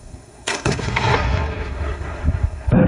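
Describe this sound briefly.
Tannerite exploding-target blasts from a one-and-a-half-pound charge.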